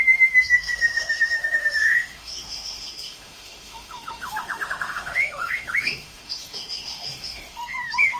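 White-rumped shamas singing: one long, steady, slightly falling whistle held for about two and a half seconds with a fast rattling phrase above it, then a quick trill and scattered chirps, with another burst of notes near the end.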